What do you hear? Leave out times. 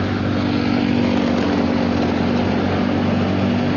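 Engine of the vehicle carrying the camera, running steadily at cruising speed with road and wind noise.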